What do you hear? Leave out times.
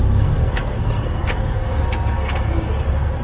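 Heavy truck's diesel engine, heard from inside the cab, pulling the loaded grain truck slowly out of a soft field.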